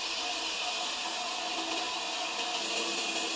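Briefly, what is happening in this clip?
Sawmill saw running steadily: a loud, even hiss with a few steady tones underneath, holding without a break.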